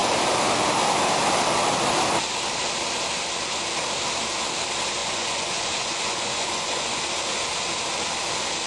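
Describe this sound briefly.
Heavy farm machinery running steadily, a dense even machine noise with a faint steady whine.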